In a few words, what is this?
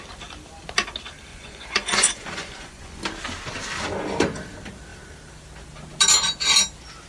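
metal tools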